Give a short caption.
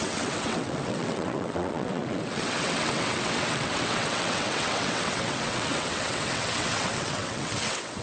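Small waves breaking and washing at the shoreline, mixed with a breeze buffeting the microphone.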